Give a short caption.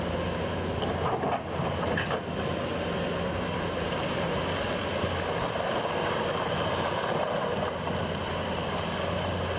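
Bobcat S650 skid steer loader's diesel engine running steadily under load as the machine raises its loader arms and drives around.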